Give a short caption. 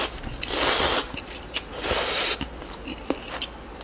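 A person eating instant kimchi ramyun noodles.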